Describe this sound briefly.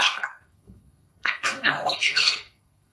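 African grey parrot vocalising in three short, breathy, hissing voice-like bursts, the first at once.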